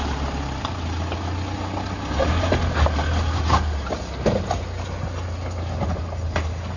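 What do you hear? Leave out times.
Off-road 4x4's engine running at low revs, rising and falling as it crawls up a rutted, rocky mud track. Scattered knocks and rattles come from the bodywork over the bumps.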